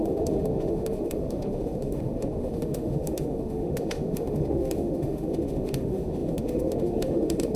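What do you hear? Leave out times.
Wood fire crackling in a fireplace.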